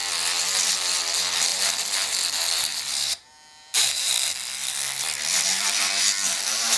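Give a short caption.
An AA-battery electric toothbrush converted into an electric lock pick, its flattened metal tip buzzing in the keyway of a Defiant deadbolt lock cylinder as it vibrates against the pins to pick the lock.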